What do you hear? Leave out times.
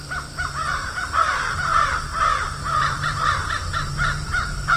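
Birds calling in harsh, chattering spells over faint background hum.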